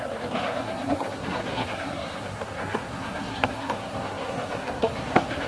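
Steam train running along the line, a steady rumble with the wheels clicking irregularly over rail joints.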